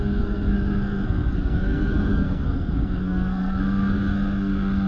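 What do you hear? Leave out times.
Ski-Doo snowmobile engine running at trail speed, heard close from the rider's seat.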